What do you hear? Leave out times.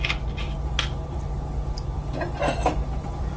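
Coca-Cola gravy simmering in a skillet: scattered small pops and crackles over a steady low hum.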